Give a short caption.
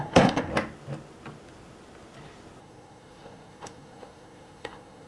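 Clicks and knocks of a plastic RC car transmitter being handled and set down on a table.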